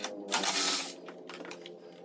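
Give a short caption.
Clicks and light metal clatter of a C5 Corvette front brake caliper being worked off its rotor with the pads still in it.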